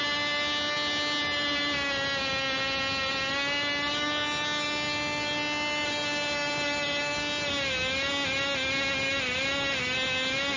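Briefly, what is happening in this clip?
Vintage 1960s Cox Tee Dee two-stroke glow engine running flat out with a high, steady note, slowed and sped up by a homemade servo-driven throttle plate over its air intake.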